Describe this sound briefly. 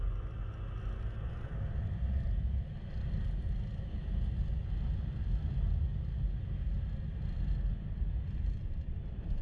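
Steady low rumble of a moving vehicle.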